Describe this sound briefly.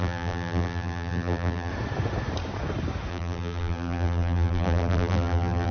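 Riding in a tuk-tuk through city traffic: a steady low engine rumble with road and wind noise and the sound of surrounding motorbikes and cars.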